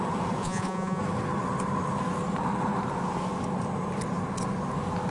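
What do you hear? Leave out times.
Pot of clam broth at the boil on the stove, a steady hiss, with a few light clicks and clinks as spoonfuls of fish paste are dropped in.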